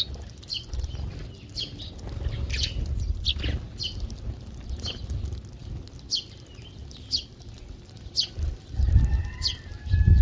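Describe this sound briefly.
A flock of Eurasian tree sparrows feeding: many short, scattered chirps throughout.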